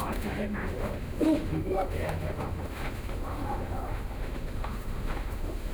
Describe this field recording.
walking In the hospital, Then out of the hospital, Binaural recordings, Zoom H4n+ Soundman OKM II